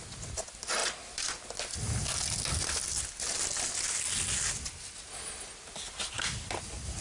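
Plastic shrink wrap being torn and crumpled off a sealed trading-card box, an irregular crackling with scattered clicks, and one sharp click near the end as the loudest sound.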